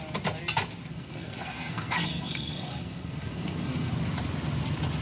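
Metal spatula scraping and clinking against a steel frying pan as gravy manchurian is scooped out, over a steady low hum of street traffic. A brief loud, high-pitched beep comes in near the end.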